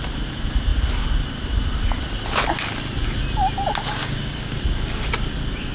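Steady high-pitched insect drone over a low rumble, with a few sharp clicks and a short wavering call about three and a half seconds in.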